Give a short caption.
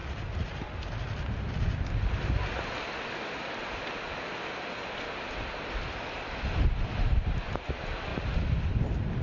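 Steady rain falling on a wet paved walkway and pitch.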